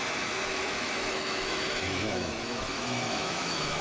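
Small corded electric vacuum cleaner running steadily, a continuous motor hum with a steady whine.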